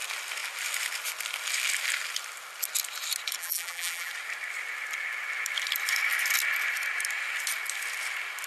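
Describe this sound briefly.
Dry beaver teeth and jawbone clicking and rattling as they are handled among pebbles.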